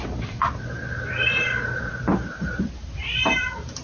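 Two faint cat meows, one about one and a half seconds in and a shorter one near the end, over a faint low hum.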